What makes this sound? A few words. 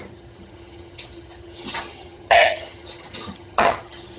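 food chopper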